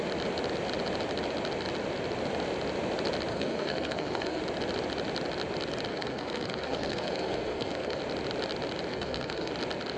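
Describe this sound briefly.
Motorcycle on the move, recorded from a camera mounted on the bike: the Buell 1125R's V-twin engine runs at a steady cruise under constant wind and tyre noise.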